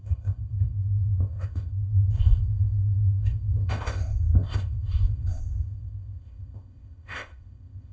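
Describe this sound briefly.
Battery-and-coil ignition on a hit-and-miss engine being hooked up and tested for spark: a steady low hum, with scattered sharp clicks and snaps as the leads are handled.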